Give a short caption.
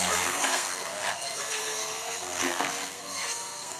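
Blade 450X electric RC helicopter flying aerobatics: the whine of its motor and rotor blades swoops up and down in pitch continually, with whooshing blade sweeps as it manoeuvres.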